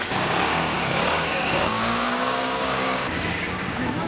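City street traffic, with a motor vehicle's engine passing close by about halfway through, its pitch arching up and back down.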